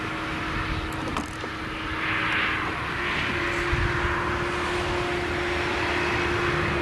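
Claas Jaguar 970 forage harvester's MAN V8 engine working under load while it chops maize and blows it into a tractor-drawn trailer, a steady drone with a steady hum and a rushing hiss that rises and falls over it, the tractor's engine running alongside. A single sharp click about one and a half seconds in.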